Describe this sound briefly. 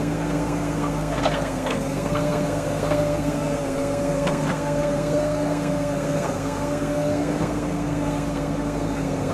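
JCB backhoe loader's diesel engine running steadily while its backhoe arm digs soil. A few short, sharp knocks sound through it.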